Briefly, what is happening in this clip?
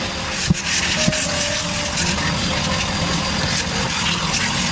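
Vacuum cleaner running steadily as it clears metal chips from a milling machine's table and vise.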